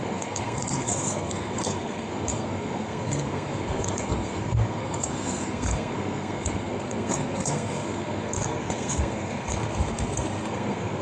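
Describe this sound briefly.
Typing on a computer keyboard: faint, irregular key clicks over a low steady hiss, with a few firmer keystrokes.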